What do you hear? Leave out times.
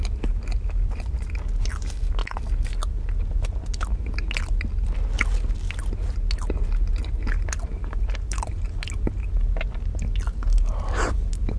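Close-miked chewing and mouth sounds of someone eating strawberry crepe cake with whipped cream, with many short clicks.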